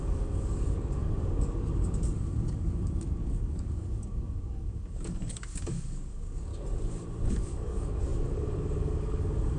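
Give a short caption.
Car cabin sound while driving: a steady low rumble of engine and road noise, with the engine note drifting up and down as the car changes speed.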